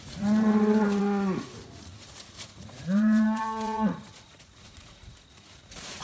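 Red beef cattle mooing twice, two long calls each about a second long that glide up into a held low pitch and then drop away.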